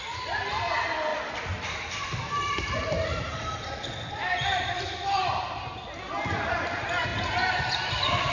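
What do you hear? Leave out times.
Basketball game in an echoing gymnasium: a ball bouncing on the hardwood court amid voices of players and spectators.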